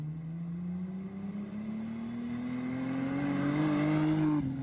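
Naturally aspirated Toyota Supra Mk4's 2JZ-GE straight-six with an aftermarket exhaust, accelerating toward and past the listener. Its engine note rises steadily in pitch and loudness, peaks about four seconds in, then drops in pitch as the car goes by.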